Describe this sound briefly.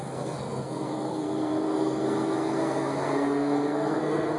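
Supercharged 5.8-litre V8 of a 2013 Shelby GT500 running steadily.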